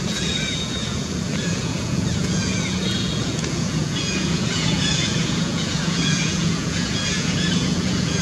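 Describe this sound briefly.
Outdoor background of a steady low hum with scattered short, high-pitched chirps throughout.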